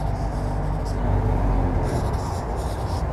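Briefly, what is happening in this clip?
Felt-tip marker pen drawing on flip-chart paper in a series of short scratchy strokes.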